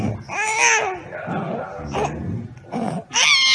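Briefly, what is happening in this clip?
Infant babbling and squealing in short high-pitched runs.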